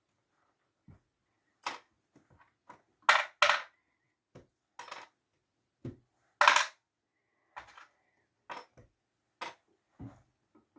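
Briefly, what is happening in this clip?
Sharp clicks and knocks of hands and small handling on a stained glass panel lying on a wooden workbench, irregular and of varying loudness.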